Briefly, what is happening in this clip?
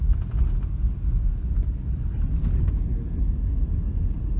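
Steady low rumble of road and engine noise heard inside a moving car's cabin, with a few faint clicks.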